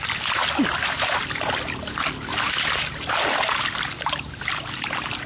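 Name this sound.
water splashing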